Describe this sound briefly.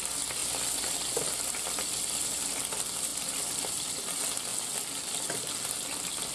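Chicken legs browning in a frying pan of hot grease: a steady sizzle with the grease popping in small, scattered crackles.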